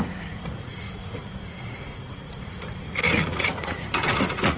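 Plastic taillight lens and housing parts being handled and pushed together: a sharp click, then a cluster of short clicks and rattles about three seconds in, over a faint steady hum.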